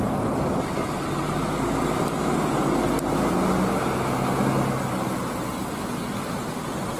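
Large bus engine running steadily as the bus moves, with road traffic noise around it.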